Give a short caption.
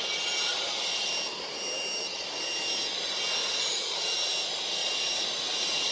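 Forest insect chorus.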